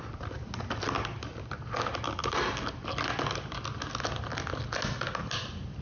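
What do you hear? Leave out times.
Close-up handling of a plastic toy makeup case: scattered plastic clicks, taps and rustles as its lid and latch are worked open and shut.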